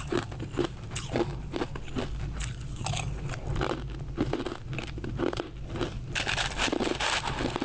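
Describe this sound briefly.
Hard ice cubes being bitten and chewed close to the microphone.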